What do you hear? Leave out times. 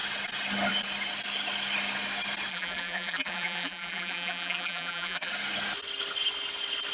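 Bench belt grinder running, its abrasive belt grinding the rust off a steel bicycle sprocket: a steady high hiss over a low motor hum.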